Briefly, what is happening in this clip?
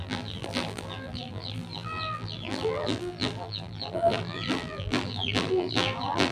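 Birds calling.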